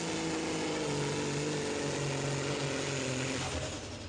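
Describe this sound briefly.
Pro stock semi truck's diesel engine pulling a weight sled.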